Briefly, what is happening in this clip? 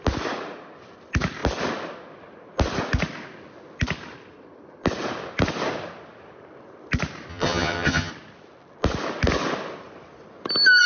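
A 500 g 'Out Of Nowhere' girandola fireworks cake firing its shots.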